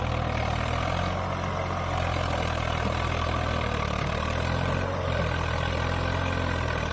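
Diesel tractor engine running steadily under load as a stuck tractor is pulled out of mud.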